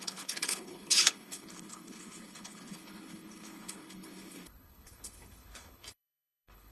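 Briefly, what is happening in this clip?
Clicks, clacks and sliding rubs from the metal rip fence and extension table of an Einhell TE-CC 250 UF jobsite table saw as they are moved and locked by hand. Sharp knocks come singly and in quick clusters.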